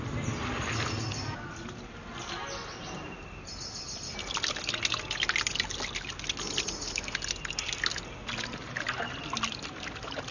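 Hands squishing and mixing raw chicken pieces in a wet spice marinade, with thick curd tipped in from a steel bowl: a dense run of wet squelching and slapping that starts about four seconds in.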